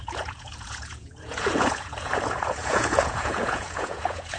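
Footsteps wading through shallow water: a run of irregular splashes and sloshes, loudest in the middle and fading near the end.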